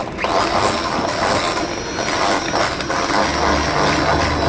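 Electric hand mixer starting up about half a second in and running steadily, its beaters whisking sifted cocoa into cake batter in a stainless steel bowl, with a thin high motor whine.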